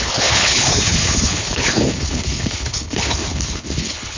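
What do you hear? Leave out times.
Chili broth boiling around a whole fish in a large metal wok.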